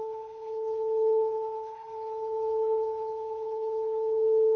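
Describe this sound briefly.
A singing bowl ringing on one sustained low tone with a fainter higher overtone, its loudness wobbling in slow pulses.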